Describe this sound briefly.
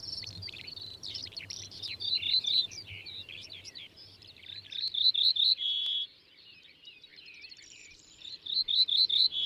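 Several birds singing and calling together, a dense run of short chirps and warbling phrases.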